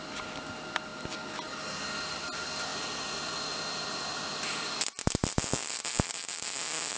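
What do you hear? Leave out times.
Wire-feed (MIG) welding on a steel frame.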